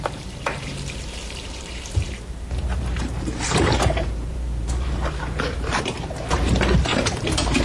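Water sloshing and trickling in a kitchen sink as hands rub a raw turkey, with scattered splashes and knocks that come thicker in the second half.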